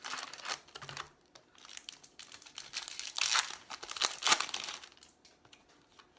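Foil wrapper of a baseball card pack crinkling and tearing as it is pulled from the box and ripped open by hand, loudest about three and a half to four and a half seconds in, then dying away.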